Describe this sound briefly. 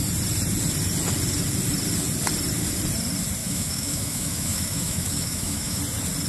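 Night insects, crickets, trilling steadily at a high pitch over a constant hiss.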